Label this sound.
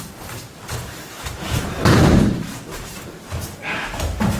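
breakfall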